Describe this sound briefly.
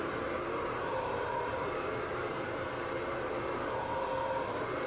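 Electric hair clippers running with a steady buzz as they shave the sides of a head down to the skin.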